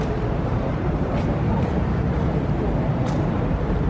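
Busy city street ambience: steady traffic noise, heaviest in the low end, with no break.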